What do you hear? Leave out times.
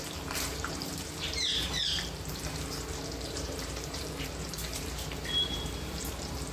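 Thick masala liver curry sizzling and bubbling in a non-stick kadai while it is stirred with a spatula.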